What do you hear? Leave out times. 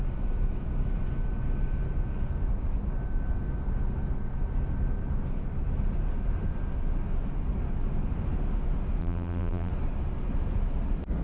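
Lorry's diesel engine and tyre noise droning steadily inside the cab while cruising on a motorway.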